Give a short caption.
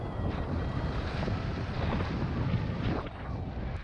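Wind rushing over the microphone in flight, with a paragliding variometer beeping. Its pitch rises and falls in slow arcs as the lift changes.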